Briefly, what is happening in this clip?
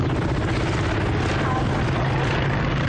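Steady low rumble of an idling vehicle engine and traffic, with rubbing and handling noise from a phone being moved around.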